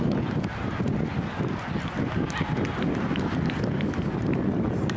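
Wind on the microphone over background voices, with several sharp taps from players hitting the ball during a roundnet rally.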